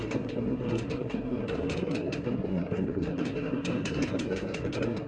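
SheiKra roller coaster's chain lift hauling the train up the lift hill: a steady mechanical drone with a rapid, continuous run of clicks.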